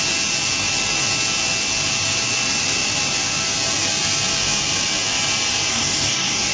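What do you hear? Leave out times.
DMU five-axis CNC milling machine's spindle running with a small end mill cutting a metal workpiece: a steady high whine over a dense cutting hiss.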